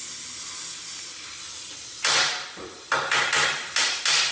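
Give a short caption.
Rapid metallic hammering in four short bursts as a tool works the 15 mm fastener of a pickup's sway bar link loose.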